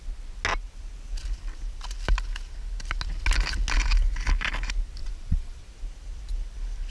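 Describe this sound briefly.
Handling noise while a hooked bass is unhooked by hand: a few sharp knocks and clicks.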